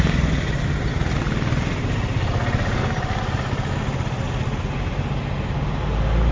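An engine running steadily at idle, a low even rumble that swells briefly about three-quarters of the way through.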